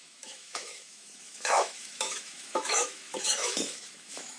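Metal spoon stirring and scraping in a wok of frying curry, with the food sizzling: a string of irregular scrapes and knocks of the spoon against the pan over a steady sizzle.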